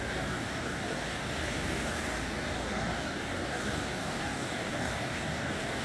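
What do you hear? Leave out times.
Steady rushing of the Neckar river in flood, fast high water running past the bank.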